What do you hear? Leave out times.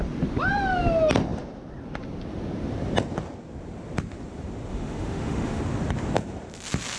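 Fireworks display: a string of sharp bangs from shells launching and bursting, irregularly spaced.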